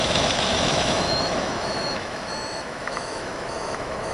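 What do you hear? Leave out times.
Wind rushing over the microphone in flight.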